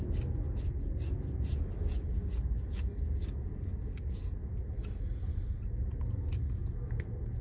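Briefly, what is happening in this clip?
Scattered small clicks and taps of plastic and metal parts being handled and fitted together on an Ulka EP5 vibration pump during reassembly, with a screwdriver touching its plastic fittings, over a steady low hum.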